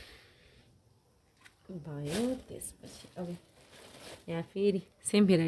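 A woman speaking in short phrases, with brief crinkling of a plastic bag as plants are lifted out of it.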